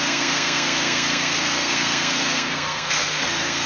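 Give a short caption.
Engine-driven hot-water pressure washer running with the spray wand's trigger held open, bleeding trapped air out of the pump: a steady engine tone under a loud hiss of spray, with two brief breaks.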